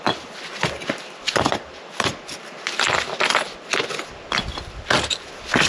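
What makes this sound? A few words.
rocks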